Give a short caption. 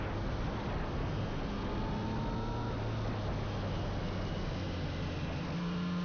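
Yamaha MT-09 SP's inline-three engine under hard riding, its pitch climbing under acceleration and dropping at gear changes and on closing the throttle, several times over. A heavy rush of wind and road noise runs under it.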